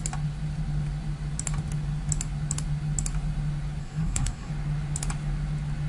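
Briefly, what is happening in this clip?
About ten clicks from a computer mouse and keyboard at uneven intervals, over a steady low hum.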